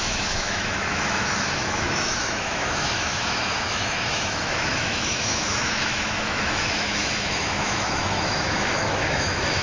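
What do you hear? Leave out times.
Alpha Jets' twin Larzac turbofan engines running at taxi power.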